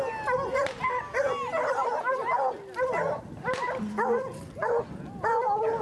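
Several hounds baying and yelping excitedly in a rapid, overlapping run of short high calls.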